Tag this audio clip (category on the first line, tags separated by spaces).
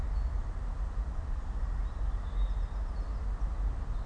Soundscapes > Nature
meadow raspberry-pi nature natural-soundscape